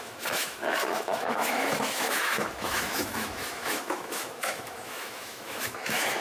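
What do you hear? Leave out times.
Scissors slitting and scraping along packing tape on a cardboard box, with the tape being pulled and peeled from the cardboard: irregular scratchy rips and clicks.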